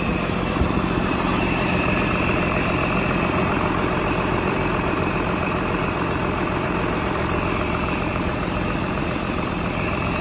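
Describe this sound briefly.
2017 Hino J08E-WU 7.7-litre turbocharged inline-six diesel engine idling steadily, with a thin high whine over the engine sound.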